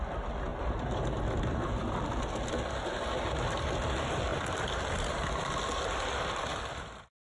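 Bachmann HO-scale Gordon model locomotive running along the track: a steady whirring hiss of its motor and wheels, with a few light clicks. It cuts off suddenly near the end.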